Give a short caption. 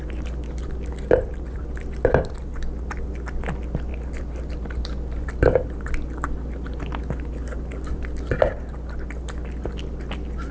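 Bengal cat eating Fancy Feast Gravy Lovers wet food.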